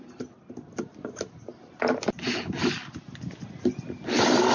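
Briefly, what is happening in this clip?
Corded electric drill boring into a pine post with a long wood bit.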